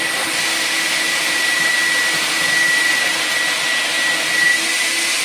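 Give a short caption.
KCL industrial vacuum cleaner running steadily, its corrugated hose sucking up compost from a wheelbarrow: a constant rush of air with a steady high whine over it.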